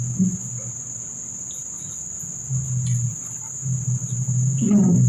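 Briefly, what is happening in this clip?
Insects trilling steadily at a high pitch, with faint clicks from eating by hand.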